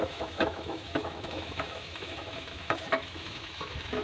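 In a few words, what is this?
frying food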